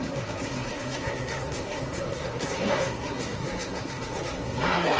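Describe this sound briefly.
Derwent burnisher pencil rubbed in small circles over a layer of coloured pencil on paper, flattening the waxy layer: a faint scratchy rubbing with a few louder swishes.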